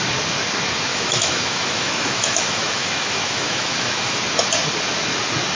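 Computer mouse button clicked three times, each a close pair of sharp clicks, over a faint steady hiss.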